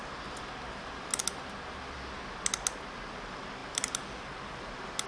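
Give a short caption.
A 6 mm hand tap being turned into a drilled and tapped hole in a milling machine casting with a hand tap wrench.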